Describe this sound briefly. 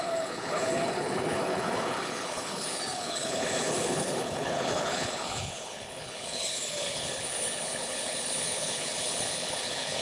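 Radio-controlled model jet taking off and climbing away: a high engine whine over a rushing noise, rising and falling in pitch with the throttle.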